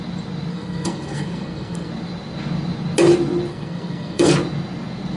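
A steel ladle knocks against the wok as curry is scooped out: a faint tap about half a second in, then two loud clinks about a second apart, each with a short metallic ring.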